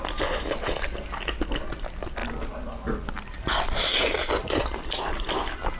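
Eating braised pork on the bone: wet chewing and lip smacks heard as a run of quick clicks, with a louder bite and slurp about two thirds of the way in.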